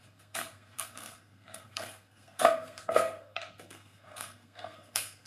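Knife cutting a raw ash gourd into pieces on a wooden chopping board: irregular sharp cuts and knocks, about one or two a second.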